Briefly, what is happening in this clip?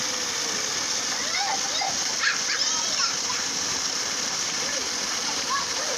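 Steady rushing of water pouring from a pipe and splashing into a shallow pool.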